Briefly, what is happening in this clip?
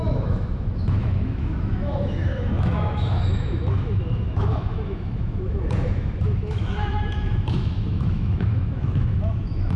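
Volleyball play: repeated sharp smacks of a volleyball being hit and bouncing, at irregular intervals, mixed with players' voices calling out, over a steady low rumble.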